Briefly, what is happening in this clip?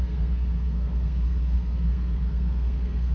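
Steady low rumble and hum of a large aquarium's filter pump and aeration running, with faint scattered ticks of bubbles over a light hiss.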